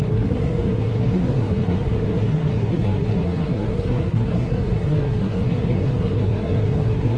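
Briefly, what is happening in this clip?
Steady cabin noise of an Airbus A320 airliner on descent: the even drone of its engines and the air rushing past the fuselage, with a steady hum running through it.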